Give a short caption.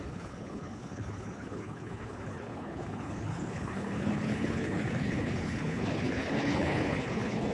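SOR NB 18 articulated city bus driving past close by.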